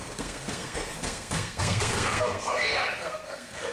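Bare feet slapping and bodies thudding on judo mats, with the heaviest thud about two seconds in, over background voices.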